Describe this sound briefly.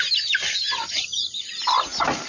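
Chickens clucking, with many short, high chirping calls in quick succession throughout.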